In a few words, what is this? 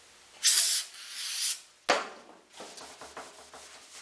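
cloth wiping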